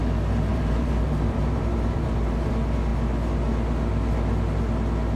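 Steady low hum of room background noise with a faint hiss, unchanging throughout.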